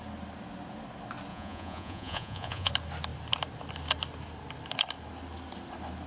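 A quick series of sharp clicks and taps, about a dozen in under three seconds, from a smartphone being handled and tapped while its passcode is entered, over a steady low hum.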